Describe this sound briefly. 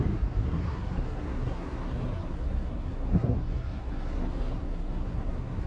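Wind buffeting the microphone over the steady low hum of a river passenger boat's engine and the wash of water along its hull.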